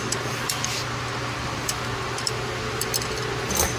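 Scattered light metallic clicks and ticks of pliers being fitted and worked onto a wood screw driven into a broken, rust-seized wheel speed sensor, over a steady low hum.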